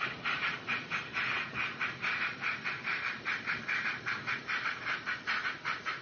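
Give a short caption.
Live steam model Hunslet narrow-gauge locomotive fitted with a Summerlands Chuffer, chuffing steadily as it hauls its train.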